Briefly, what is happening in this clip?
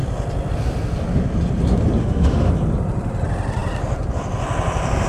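Yamaha R15 V3's 155 cc single-cylinder engine running at low revs on a rough dirt road, a rapid, steady exhaust beat.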